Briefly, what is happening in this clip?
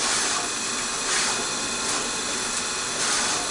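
Samsung surface-mount pick-and-place machine running.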